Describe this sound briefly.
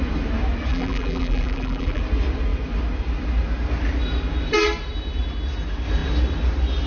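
Street traffic rumbling steadily.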